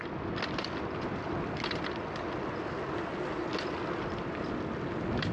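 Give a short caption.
Bicycle rolling along pavement: steady tyre and wind noise.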